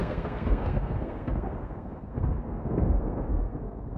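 A deep, thunder-like rumble dying away from a loud start, swelling twice more about halfway and three seconds in, then fading toward the end.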